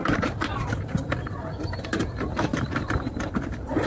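Hard plastic air filter housing being handled by hand: a scattered series of clicks and knocks as the cover and its latch are gripped and tapped.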